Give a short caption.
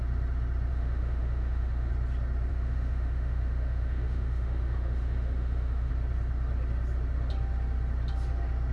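Diesel engine of a DAF DB250 double-decker bus idling steadily with a deep, constant hum.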